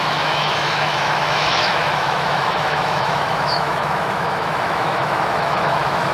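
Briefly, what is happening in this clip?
Jet engines of an Airbus A320-family airliner running steadily as it rolls along the runway: an even rush with a low steady hum beneath it.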